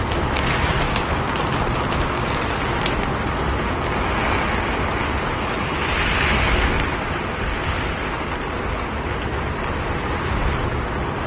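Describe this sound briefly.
Steady hiss of falling rain.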